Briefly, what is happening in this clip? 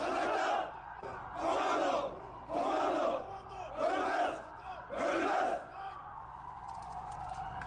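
A formation of Turkish commando soldiers shouting in unison: a long shouted phrase.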